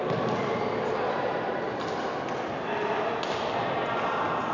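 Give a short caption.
Badminton rackets hitting a shuttlecock in a rally, sharp repeated hits echoing in a large sports hall, over continuous indistinct chatter of many voices.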